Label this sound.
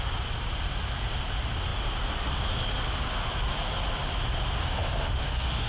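cardinal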